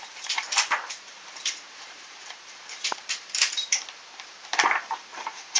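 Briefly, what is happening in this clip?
Pages of a thick bound stack of printed paper being turned one after another, each page flicking over with a light tick.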